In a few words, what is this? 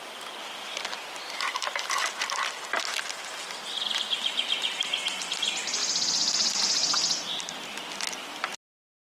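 woodland ambience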